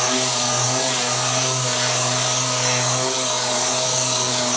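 Orbital sander running on cured body filler over a dented car door panel: a steady hum with a hiss, starting suddenly right at the beginning.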